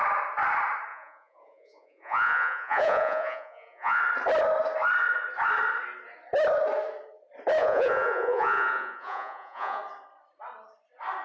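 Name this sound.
dog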